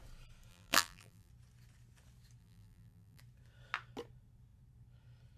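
Plastic toy capsule snapping open with one sharp crack about a second in, followed by lighter plastic clicks near four seconds in as the toy is handled.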